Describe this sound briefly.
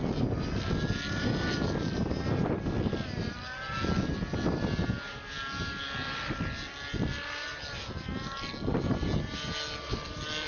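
Thunder Tiger Raptor 50 SE nitro RC helicopter flying, its two-stroke glow engine and rotors giving a whine that rises and falls in pitch as it manoeuvres.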